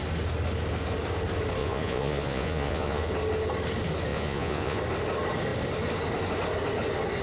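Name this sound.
train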